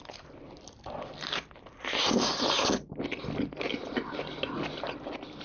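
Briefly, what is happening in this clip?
Close-miked eating of a cheeseburger with a baked-mozzarella crust on the bun: wet chewing throughout.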